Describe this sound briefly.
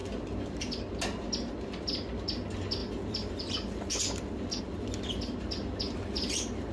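Pet ringneck parakeet calling in its cage.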